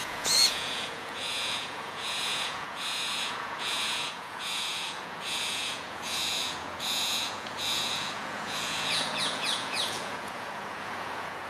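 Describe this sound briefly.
Rose-ringed parakeets giving harsh, shrill squawking calls while squabbling over a nest site.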